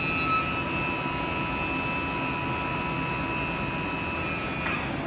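Easy Lift ER roll manipulator's DC electric motor running with a steady, high whine as the clamp head rotates, cutting off about five seconds in.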